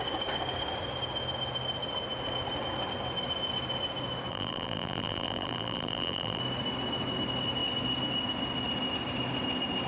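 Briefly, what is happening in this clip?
A train crossing slowly over a level crossing, with a steady high-pitched wheel squeal over a low engine hum and rumble.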